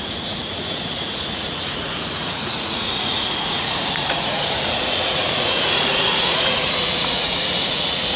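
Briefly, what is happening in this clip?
Parrot AR.Drone quadcopter's four brushless motors and propellers whining in flight over a steady hiss.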